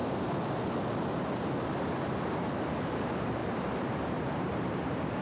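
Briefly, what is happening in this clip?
Ocean surf breaking on a beach, a steady rush that slowly swells and eases, with wind on the microphone.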